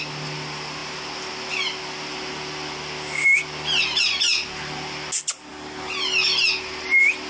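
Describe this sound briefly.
Caged pet parrots calling.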